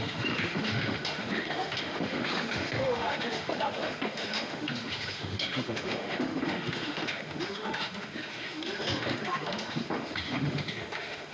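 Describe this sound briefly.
Dining-hall noise of many people eating together: an indistinct murmur of voices, with spoons clinking and scraping against bowls.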